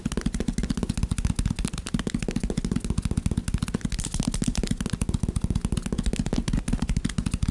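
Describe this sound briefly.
Fast fingertip tapping on a pad of post-it notes, close to the microphone.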